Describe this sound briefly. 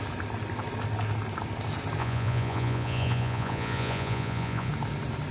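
Curry gravy boiling in a pan, a steady bubbling, with a low hum underneath.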